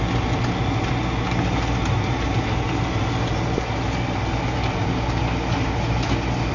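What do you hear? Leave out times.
Built-in electric blower fan of a Gemmy airblown inflatable running with a steady hum, inflating the figure, with the nylon fabric rustling as it fills out.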